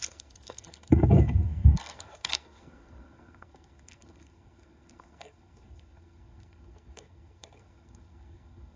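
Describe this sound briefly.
Plastic Transformers Siege Chromia action figure being handled and transformed: a run of small clicks and rattles as its joints and panels are moved.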